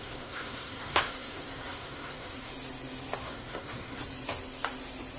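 Kitchen knife slicing tomatoes and tapping sharply on a plastic cutting board, a handful of irregular taps, over a steady sizzle of onions frying in oil.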